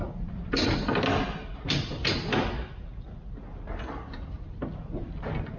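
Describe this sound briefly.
Irregular knocks, clicks and scrapes of parts being handled and fitted by hand at the radiator and shroud of a car's engine bay, coming in several short clusters.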